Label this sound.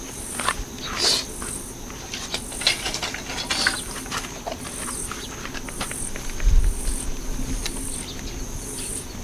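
insects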